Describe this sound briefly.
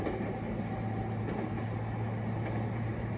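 Sotetsu 10000 series electric commuter train, an unrenewed car still with its original traction equipment, running at speed between stations, heard from inside the car: steady rumble of wheels on rail with a low motor hum.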